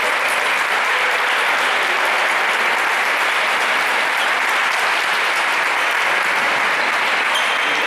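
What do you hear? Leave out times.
Sound of an indoor basketball game in an echoing sports hall: basketball bouncing, players' and spectators' voices.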